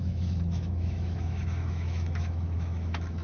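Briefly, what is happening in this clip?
Steady low rumble with a few faint clicks as the oil drain plug is threaded into the oil pan by hand.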